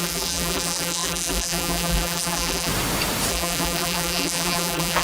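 Scissors cutting out a stamped image from a white cardstock scrap: a series of faint, irregular snips.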